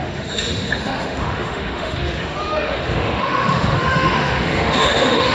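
Basketball being dribbled on a hardwood gym floor, with voices in the echoing gym.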